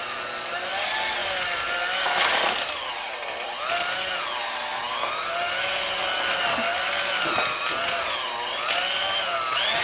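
A 1970s electric hand mixer running steadily, its motor hum wavering up and down in pitch as the beaters cream softened butter with white and packed brown sugar, beating it toward light and fluffy.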